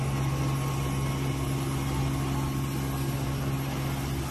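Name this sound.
diesel engine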